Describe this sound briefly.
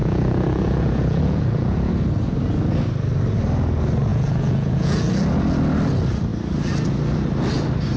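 Motocross bike engine heard from an onboard camera, very loud throughout, its revs rising and falling as it is ridden around a dirt supercross track.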